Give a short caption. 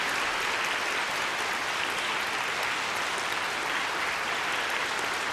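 Audience applauding.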